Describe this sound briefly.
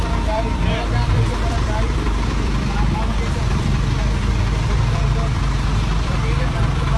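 A vehicle engine idling in a steady low rumble, with indistinct voices of people talking over it.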